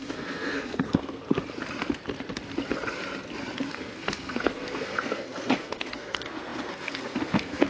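Mountain bike, a Kona Process X, descending a rough trail: the tyres roll over dirt, roots and rocks under a steady rushing noise, while the chain and frame rattle in a string of sharp knocks.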